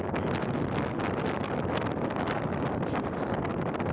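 Strong wind buffeting the microphone: a loud, steady low rumble with no letup.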